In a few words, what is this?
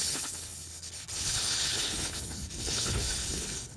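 cricket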